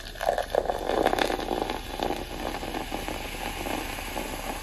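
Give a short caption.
Cola poured into a glass mug.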